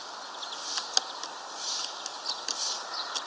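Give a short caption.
Scattered sharp taps and clicks from a bird pecking at a suet ball in a hanging wire-spiral feeder.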